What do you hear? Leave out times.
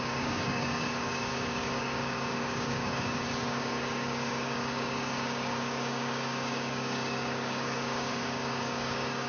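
Steady mechanical drone of running machinery: a low hum holding several fixed tones over a constant hiss.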